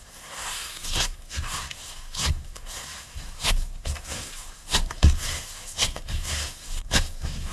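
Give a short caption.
Gloved hand stretching and folding whole wheat dough in a wooden bowl: many short sounds of the dough pulling, tearing and slapping down, with soft thumps.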